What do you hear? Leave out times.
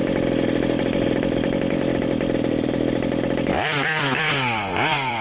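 KM Baja RC buggy's 32cc Zenoah G320 two-stroke engine with a silenced side pipe, running steadily.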